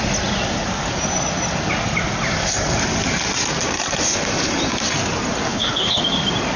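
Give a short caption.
Birds chirping over a steady low background rumble.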